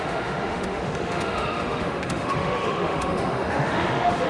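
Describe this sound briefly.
Basketball being dribbled and bounced on a hardwood court, amid the shouting voices of players and spectators in a large gym.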